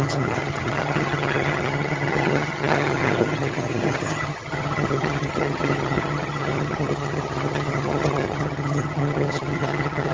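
Motorcycle engine running steadily under way, ridden along a rough dirt forest track, with a brief dip in level about halfway through.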